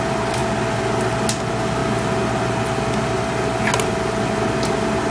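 A steady machine whir with a constant whine, and a few faint clicks as the phone's plastic frame is handled.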